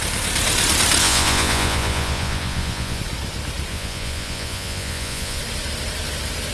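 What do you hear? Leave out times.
A procession of vintage farm tractors driving past one after another, their engines running steadily at road pace.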